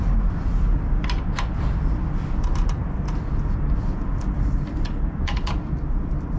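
Light metallic clicks and ticks of a hand-turned T45 Torx key working the clamp screw of a motorcycle slip-on exhaust, tightening it. Two pairs of sharper clicks come about a second in and again about five and a half seconds in.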